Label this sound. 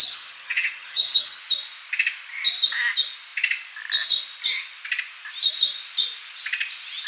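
bird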